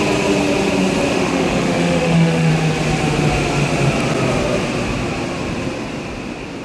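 Electric commuter train pulling into a station, its traction motors whining down in pitch as it brakes, over steady wheel and rail noise. The sound fades out toward the end.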